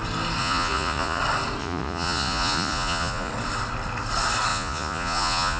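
A hand squeezing and kneading sticky tamarind pulp with chopped onion, garlic and chili in a bowl: wet squelching and rustling in repeated strokes.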